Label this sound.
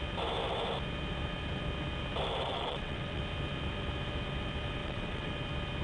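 radio intercom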